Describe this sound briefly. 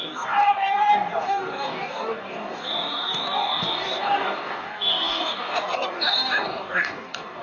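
Busy wrestling-hall din, with coaches and spectators shouting and chattering in a large echoing room.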